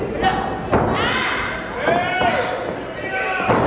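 Wrestling ring mat taking body impacts: a sharp slam about a second in and another near the end, with a shouting voice between them.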